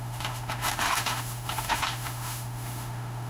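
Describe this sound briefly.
Paper pages of a handmade junk journal being turned and handled: short, irregular rustles of paper, over a faint steady low hum.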